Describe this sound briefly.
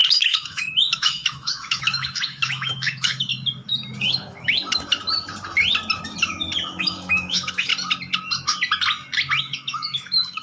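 Malaysian pied fantail singing.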